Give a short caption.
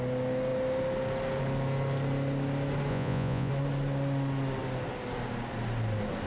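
Dodge Neon race car's four-cylinder engine heard from inside the cabin, pulling hard.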